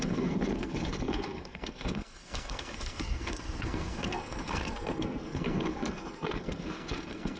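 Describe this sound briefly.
Downhill mountain bike ridden fast down a rough dirt forest trail: tyres rolling over dirt and roots, with a constant clatter of small knocks and rattles from the bike and a heavy rumble on the camera's microphone, its loudness surging and dipping with the terrain.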